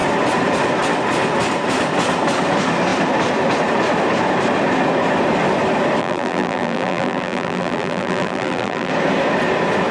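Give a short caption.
Freight train of tank wagons and flat wagons rolling past: a steady noise of wheels on rail, with steady ringing tones above it.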